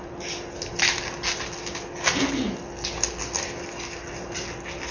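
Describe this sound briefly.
Plastic bubble wrap crinkling and crackling faintly in scattered bursts as it is handled and pulled around the wrapped battery, over a steady low hum.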